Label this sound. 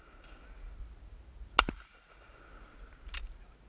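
shotgun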